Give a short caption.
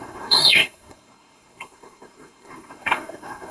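Pet budgerigars chirping.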